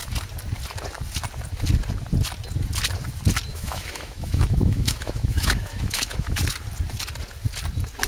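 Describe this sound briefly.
Footsteps at a steady walking pace across wet grass, slush and patches of snow, with a low wind rumble on the microphone.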